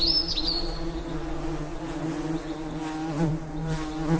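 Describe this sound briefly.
Bees buzzing steadily.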